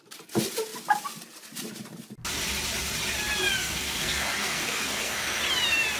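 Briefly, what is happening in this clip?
A cat meowing several times, short high cries that fall in pitch, over a steady hiss. Before that come a few knocks and brief sounds.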